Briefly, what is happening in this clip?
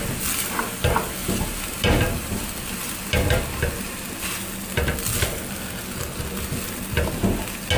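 Boiled rice being stirred and tossed with scrambled egg in a frying pan: irregular scrapes and knocks of the spatula against the pan over a steady low sizzle of frying.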